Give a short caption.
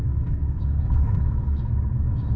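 Light clicks and scrapes as a drain hose fitting is unscrewed by hand from an EZ Drain oil drain valve. Under them runs a steady low rumble with a faint hum.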